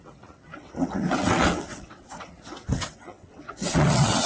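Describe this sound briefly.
Concrete blocks and rubble crashing down as a CASE wheeled excavator's bucket knocks down a breeze-block wall.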